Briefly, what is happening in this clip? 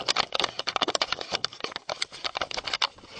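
Action camera and its clear plastic waterproof housing being handled.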